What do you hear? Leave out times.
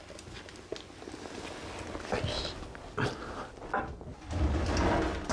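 A few sharp knocks and clicks.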